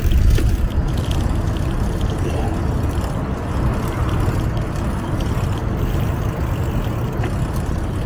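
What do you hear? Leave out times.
Steady low rumble of wind on the microphone of a moving bicycle, mixed with passing road traffic, swelling louder a few times.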